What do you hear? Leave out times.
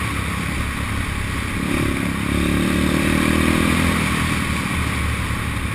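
Pit bike engine under way, its throttle opened and eased off several times so that the engine note swells and drops back.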